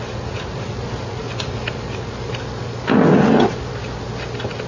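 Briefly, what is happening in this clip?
Screwdriver and metal parts of a small Martian Commercial 6.35mm pistol being handled as its left grip screw is backed out and the grip panel lifted off.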